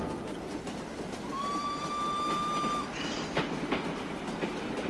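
Steam train running, its wheels clicking over the rail joints. Under one and a half seconds in, the locomotive's whistle sounds once, a steady note lasting about a second and a half.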